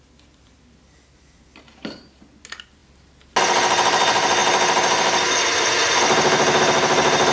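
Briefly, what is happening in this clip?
Two short scrapes.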